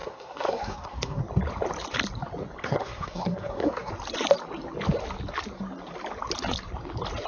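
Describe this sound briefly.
Kayak paddle strokes in calm lake water.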